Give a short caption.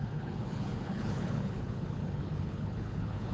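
Steady hum of engine and tyres heard from inside a moving car's cabin.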